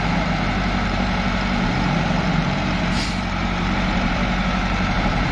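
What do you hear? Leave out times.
Massey Ferguson tractor's diesel engine running hard under load with a wheeled excavator alongside.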